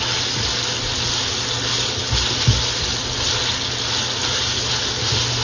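Pieces of Italian sausage sizzling steadily in their own fat in a non-stick skillet, stirred with a spatula, with a few soft scrapes and knocks against the pan.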